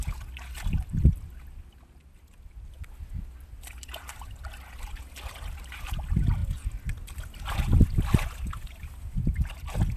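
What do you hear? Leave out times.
Shallow muddy water sloshing and splashing irregularly as hands and bare feet move through it, groping in the mud.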